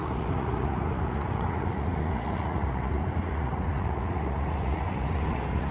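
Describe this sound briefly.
Steady low outdoor rumble.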